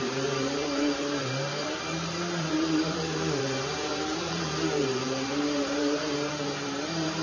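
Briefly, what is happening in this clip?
Dirt Devil Vision Wide Glide upright bagless vacuum cleaner running on carpet, pushed back and forth.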